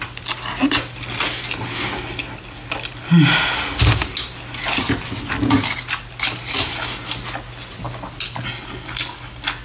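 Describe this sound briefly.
Close-up eating of a chipotle wrap.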